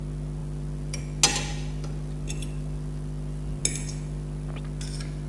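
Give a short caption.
Metal spoon and fork clinking and scraping against plates now and then while food is scooped up.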